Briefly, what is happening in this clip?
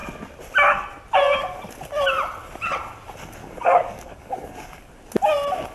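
Beagles baying while running a rabbit.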